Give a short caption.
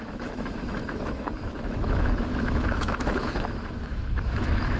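Mountain bike ridden down a downhill trail: tyres rolling and the bike rattling over rough ground, rising and falling with the terrain.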